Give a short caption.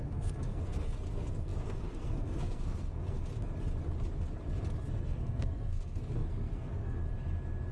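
Steady low rumble of a vehicle's engine and road noise, heard from inside the moving vehicle, with a faint steady whine over it for most of the time.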